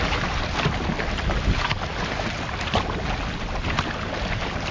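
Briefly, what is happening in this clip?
Dragon boat paddles stroking and splashing through the water, short splashes scattered over a steady rush of water, with wind buffeting the microphone.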